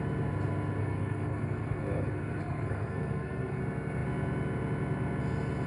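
A steady mechanical hum, even in level throughout, with a brief voice-like sound near the end.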